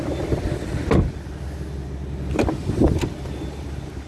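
A 2014 Jeep Cherokee's door slammed shut about a second in, followed by a few lighter clicks and knocks, as of a door latch and handle being worked.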